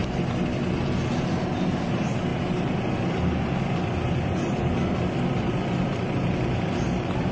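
Steady, even drone in a kitchen, with a few faint light clicks of a spatula on a frying pan.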